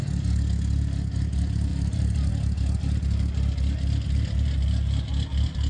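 Car engine running with a steady, deep low rumble.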